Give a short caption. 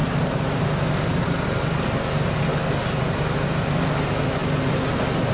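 Volvo tracked excavator's diesel engine running steadily at a constant pitch, with an occasional faint knock.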